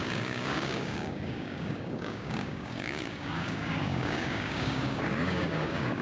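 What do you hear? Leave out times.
Several motocross dirt bikes racing, their engines revving hard and running up and down through the gears. The pitch keeps rising and falling, with more than one engine heard at once.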